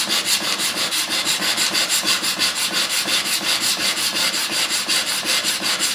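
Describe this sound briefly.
Steel chisel bevel, clamped in a honing jig, scraped rapidly back and forth on an extra-coarse DMT diamond sharpening plate.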